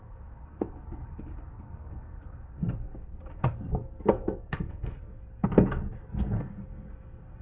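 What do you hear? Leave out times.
Pliers clicking and clinking on a microwave magnetron's thin sheet-aluminum cooling fins as they are bent and broken loose: an irregular string of sharp metal clicks and taps.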